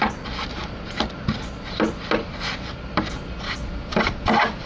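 Handling noise from a Caldera 10e RC truck chassis: a string of irregular plastic clicks and knocks with some rubbing, several close together about four and a half seconds in.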